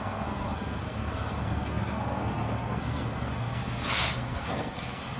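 A steady, low engine-like rumble, with a short loud hiss about three and a half seconds in.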